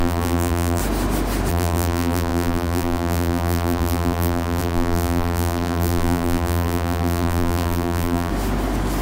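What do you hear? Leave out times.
Korat cat purring steadily while its chin is scratched, with the soft rasp of fingers rubbing through its fur. The purr goes with a relaxed, eyes-closed cat, a sign of contentment.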